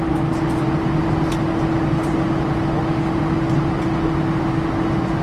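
Steady cabin hum of an Airbus A320 with its engines running at idle as it taxis, with one steady droning tone running through it.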